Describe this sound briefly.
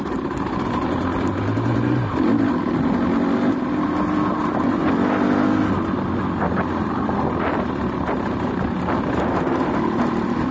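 Dirt bike engine heard from on board, running continuously under load on an uphill trail, its revs rising and falling several times with throttle and gear changes.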